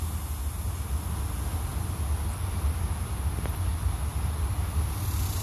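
Steady low rumble with no clear pitch, and a single sharp click shortly after the start.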